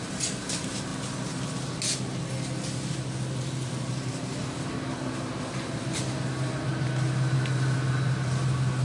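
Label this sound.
machinery hum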